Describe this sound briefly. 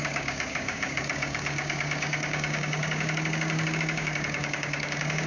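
Dump truck's diesel engine running steadily with a fast knocking clatter, working under load as the hydraulic hoist raises the loaded bed.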